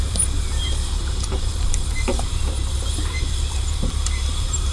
Fisksätra Marina - Au vent sur le Ponton